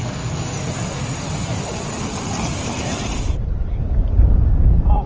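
Outdoor ambience with a steady thin high-pitched whine and faint distant voices. About three and a half seconds in, the sound cuts abruptly to a louder low rumble of wind buffeting the microphone.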